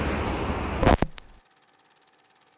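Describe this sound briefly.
Street traffic noise heard from inside a vehicle.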